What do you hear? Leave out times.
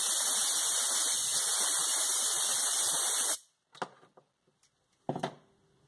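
Compressed air blasting from a blow gun onto a hot, freshly ground steel countersink tip to cool it.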